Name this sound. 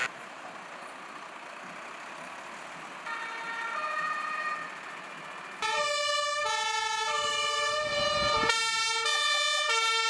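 fire engine siren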